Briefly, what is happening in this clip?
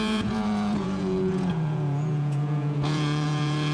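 Mazda Miata race car's four-cylinder engine running hard, heard from on board. The revs climb slowly down the straights and fall away sharply several times. There are two rougher, uneven stretches where the note breaks up.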